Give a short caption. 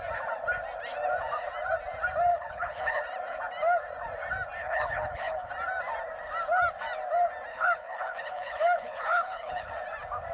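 A large flock of snow geese calling overhead: a dense, unbroken chorus of many short, high, yelping honks overlapping one another.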